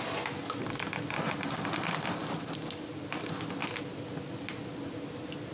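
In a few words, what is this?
clicks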